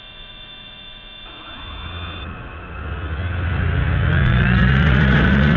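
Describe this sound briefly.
Traxxas Aton quadcopter's electric motors and propellers spinning up for takeoff.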